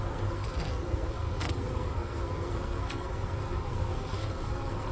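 An overwintering honeybee colony humming inside its hive, heard close up from the hole in the inner cover: a steady low drone with a few brief ticks, about a half and one and a half seconds in.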